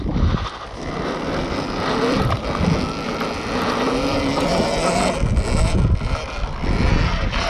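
Wind buffeting the microphone while the Apollo RFN electric dirt bike is ridden. A faint whine rises and falls in pitch through the middle.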